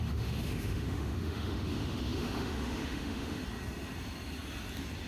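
Double-stack container well cars of a freight train rolling past and going away, the rumble of wheels on rail fading steadily.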